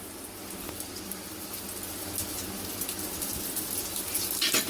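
Hot ghee sizzling steadily in a kadai as dry vermicelli is tipped in from a glass bowl, with one sharp knock near the end.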